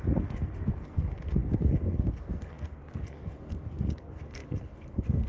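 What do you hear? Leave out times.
Footsteps of a person and a dog walking on a concrete sidewalk, an irregular run of soft low steps and scuffs.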